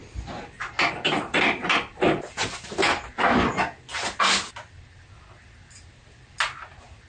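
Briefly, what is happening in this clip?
Clunks, knocks, scrapes and rubbing of hard plastic and metal telescope-base parts being handled as the azimuth drive housing is unscrewed and opened.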